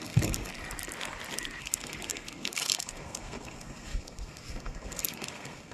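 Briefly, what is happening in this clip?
A few hollow knocks and thumps of handling gear in a small aluminium boat.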